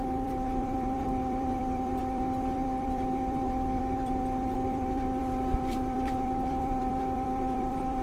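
Low, steady electrical hum with a few constant tones, and a faint tick about six seconds in.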